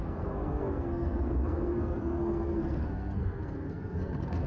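Cars running laps on a race track, heard across the circuit, with one engine note holding steady for about two seconds early on over a heavy low rumble.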